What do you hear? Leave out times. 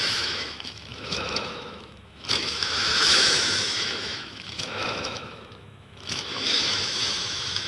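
Slow, heavy breathing through a plastic bag worn over the head, the bag crinkling with each breath.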